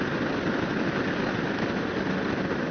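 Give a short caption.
Motorcycle engine running steadily at road speed, heard from on the bike, mixed with wind and road noise.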